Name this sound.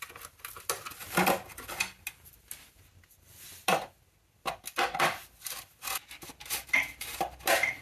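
screwdriver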